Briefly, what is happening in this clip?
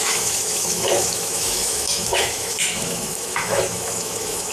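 Sliced onions and ginger sizzling in hot coconut oil, sautéed toward translucent.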